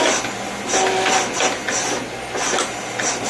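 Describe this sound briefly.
Epson L3110 inkjet printer printing a nozzle-check test page. Its motors whine and whir as the paper feeds and the print head moves, with clicks in between.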